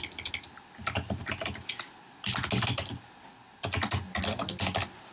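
Typing on a computer keyboard: four short runs of keystrokes with brief pauses between them.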